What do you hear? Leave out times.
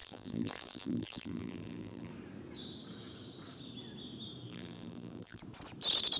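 European robin singing.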